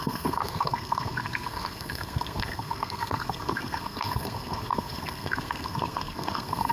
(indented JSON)
{
  "title": "Birštonas, Lithuania, river Nemunas underwater",
  "date": "2022-06-19 19:50:00",
  "description": "Hydrophone in the \"father\" of Lithuanian rivers - river Nemunas.",
  "latitude": "54.62",
  "longitude": "24.02",
  "altitude": "57",
  "timezone": "Europe/Vilnius"
}